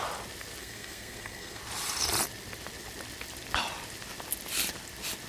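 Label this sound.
slurping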